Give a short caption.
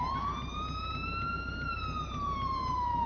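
American fire truck siren in wail mode: the pitch rises quickly.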